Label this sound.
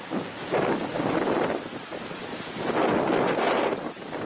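wind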